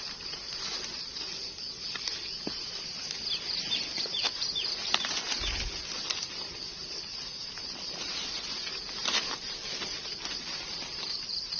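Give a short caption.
Dry leaves and twigs rustle and crackle with scattered small snaps as gloved hands pull termite mushrooms out of the leaf litter, over a steady high drone of insects.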